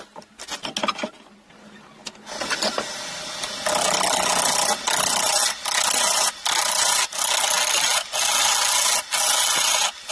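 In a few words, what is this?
wood lathe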